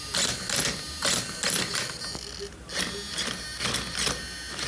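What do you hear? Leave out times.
High-speed steering servo on an HPI Savage Flux RC truck whirring and chattering in repeated quick bursts as the steering is swung back and forth from the transmitter.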